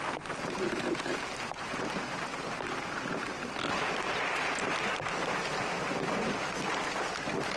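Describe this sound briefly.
Steady rain hissing, with many single drops ticking sharply on a nearby surface.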